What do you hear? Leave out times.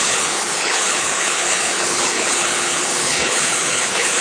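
Steady loud machinery noise with a strong hiss over a faint steady hum: a dry offset cup and pail printing machine and its plant running continuously.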